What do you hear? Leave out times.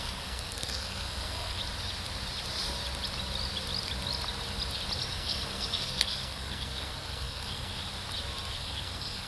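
Outdoor background: birds chirping in the distance over a steady low rumble.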